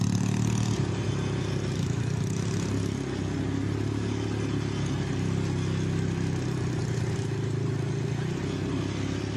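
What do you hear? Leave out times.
ATV engine running while the quad is ridden along, its pitch rising and falling with the throttle.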